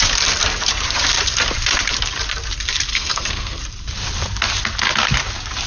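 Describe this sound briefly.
Dry dead branches crackling, snapping and rustling as they are broken off a fallen tree and dragged free.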